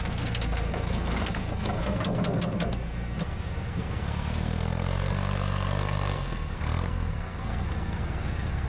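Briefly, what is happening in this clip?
Yanmar C25R tracked dumper's three-cylinder diesel engine running, its pitch stepping up and down as the engine speed changes.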